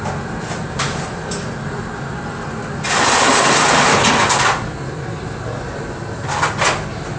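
Corrugated metal sheet dragged across a wet concrete floor, scraping loudly for about a second and a half midway through, then briefly again near the end, over a steady low hum.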